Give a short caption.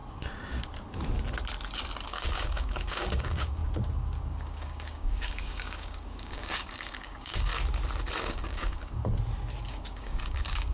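Foil wrapper of a Donruss basketball hobby card pack being torn open and crinkled.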